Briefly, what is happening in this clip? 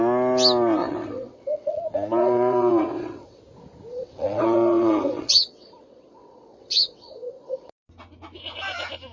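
Farmyard animal calls, chickens among them.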